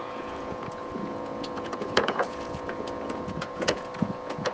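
Fishing boat's engine running with a steady hum, with a few sharp knocks and clicks on deck about two and four seconds in and near the end.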